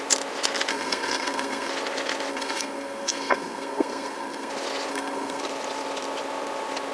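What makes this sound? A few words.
carburetor parts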